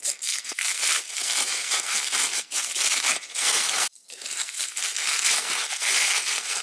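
White packaging wrapped around a cosmetic pouch crinkling and rustling as it is handled and pulled off, with a brief break about four seconds in.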